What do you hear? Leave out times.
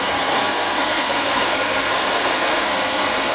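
Handheld hair dryer blowing steadily over wet watercolour paper to dry it.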